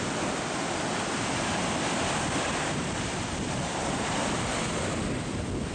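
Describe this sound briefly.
Sea surf breaking and washing up over sand and rocks, a steady loud rush of water, with wind buffeting the microphone.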